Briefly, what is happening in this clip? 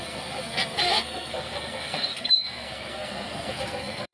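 Shantui crawler bulldozer's diesel engine running steadily under load as the dozer pushes sand. The sound cuts out abruptly for a moment a few times.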